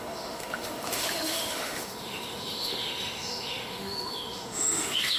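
Small birds chirping in a forest, short falling calls, over the faint noise of a trickling stream; about five seconds in comes a louder patch of splashing water.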